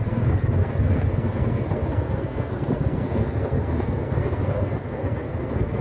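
Several motorcycle engines running at low speed close by: a steady low rumble from the pack of bikes.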